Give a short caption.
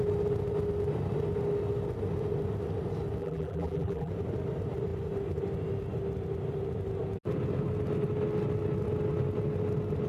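Jet airliner cabin noise from a seat beside the wing engine while descending on approach: a steady rumble of the turbofan engines and airflow with a held hum. The sound cuts out for an instant several times.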